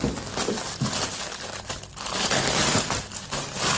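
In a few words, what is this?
plastic bag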